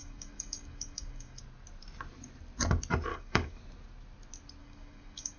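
Push buttons of a homemade Arduino mouse clicking one after another as each is pressed and released in a button test, with a few duller knocks about halfway through.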